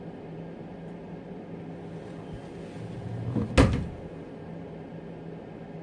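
A single sharp clack about three and a half seconds in, over a steady low hum.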